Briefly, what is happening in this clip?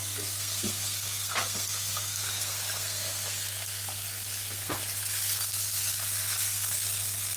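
Sliced mushrooms and onion sizzling in a nonstick frying pan.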